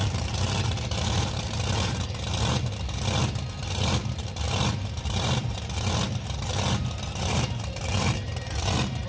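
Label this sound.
truck engine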